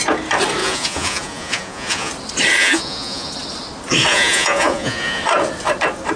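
Scattered metal clicks and knocks from a wrench turning the forcing bolt of a pitman arm puller, with a couple of short strained grunts of effort.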